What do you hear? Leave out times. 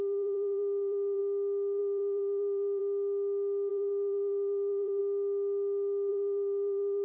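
Continuous line-up test tone accompanying broadcast colour bars: a single steady pitch with fainter higher tones above it, unchanging in level. It is the reference tone recorded with bars on a videotape for setting audio levels.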